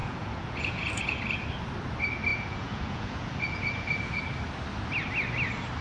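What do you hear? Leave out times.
Northern mockingbird singing: short chirpy phrases, each repeated several times before switching to the next, over a steady hiss of rain.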